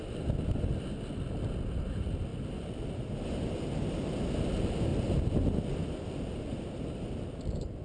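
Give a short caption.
Airflow buffeting the microphone of a paraglider pilot's camera in flight: a continuous low rumble that swells and eases.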